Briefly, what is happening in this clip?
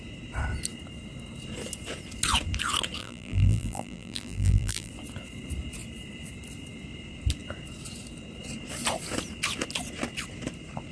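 Biting and chewing of soft, slushy freezer frost.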